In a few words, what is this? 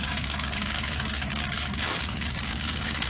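powerboat engine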